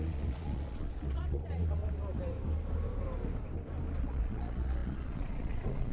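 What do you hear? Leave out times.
Steady low wind rumble on the microphone of a walking camera, with indistinct voices of people in the street over it.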